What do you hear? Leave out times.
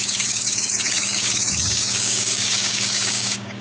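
Canned compressed air (air duster) blasting through its straw nozzle to spin a fidget spinner: three long hissing bursts.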